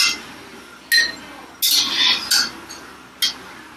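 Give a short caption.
A metal ladle knocks and clinks against a stainless steel stockpot as tea bags are fished out of the brewed tea. The clinks come one at a time, scattered irregularly.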